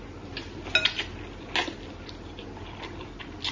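Close-miked eating: scattered wet clicks and smacks of chewing instant noodles, with noodles being slurped in through the lips near the end.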